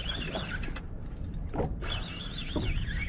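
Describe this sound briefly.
Fishing reel being wound in with the rod bent under load, its gears giving a wavering high whine in three runs with short breaks between. A few low thumps sound underneath.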